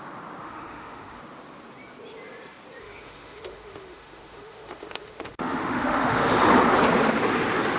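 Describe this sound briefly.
A car passing close by, its tyre and engine noise a loud rush that rises to a peak and cuts off suddenly, in between quieter stretches of roadside background with a few faint bird calls.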